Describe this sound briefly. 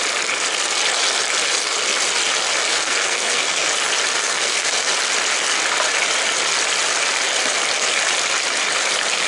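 Gyoza frying in a frying pan.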